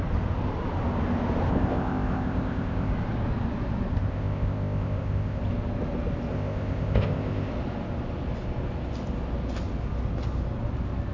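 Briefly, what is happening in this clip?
Street traffic: a steady low rumble of car engines.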